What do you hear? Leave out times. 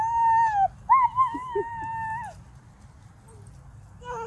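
Beagle puppy whining in two high, steady calls.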